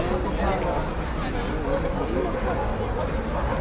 中正區幸福里, Taipei City - In the alley
Participation in protest crowd, Student sit-ins in the alley
Binaural recordings, Sony PCM D100 + Soundman OKM II